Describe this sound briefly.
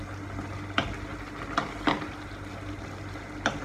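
Minced pork and sliced sausages frying in a non-stick pan with soy sauce just added, a steady sizzle as a wooden spatula stirs them.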